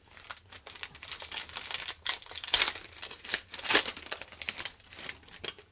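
Foil wrapper of a Panini Mosaic football card pack crinkling and being torn open by hand: a run of crackles and rips, loudest around the middle.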